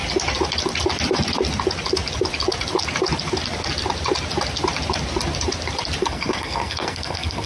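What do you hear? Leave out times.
A fox lapping and chewing raw egg from a small bowl.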